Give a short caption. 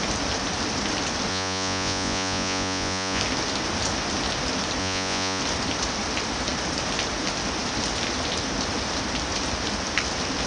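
Steady rain falling on leafy trees, with scattered sharper drops striking close by.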